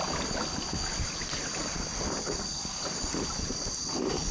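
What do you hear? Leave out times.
Steady high-pitched chorus of crickets and other night insects. Over it come scattered small knocks and water sounds from handling in a canoe.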